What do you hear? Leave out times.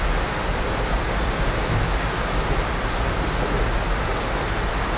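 Steady rushing noise of an Amtrak Superliner passenger car running at speed, heard from inside the car: wheels on the rails and the rush of the moving train.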